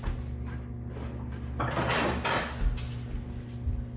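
Brief kitchen handling noise: a short rustling scrape about halfway through, in two quick pulses, with a few faint taps, over a faint steady low hum.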